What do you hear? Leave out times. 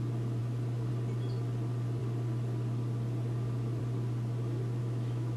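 A steady low hum over a constant hiss of background noise, with a couple of faint ticks.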